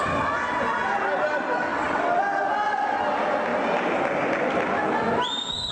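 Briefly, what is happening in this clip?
Voices of spectators and coaches calling out, echoing in a large sports hall.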